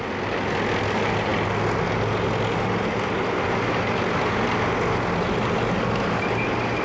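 Engine of a tracked armoured personnel carrier running steadily: a low hum under a broad, noisy din that fades in over the first second.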